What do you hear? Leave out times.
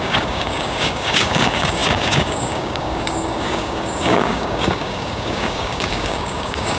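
Tent fabric rustling and crumpling as a French F1 military pup tent is folded and rolled up on leaf litter.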